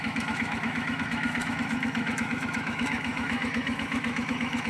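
Single-cylinder diesel engine of a two-wheel walking tractor running steadily, with a fast, even chugging.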